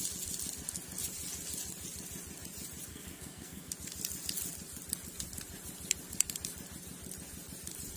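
A small engine or motor running steadily with a fast, even low throb, and a few light clicks near the end.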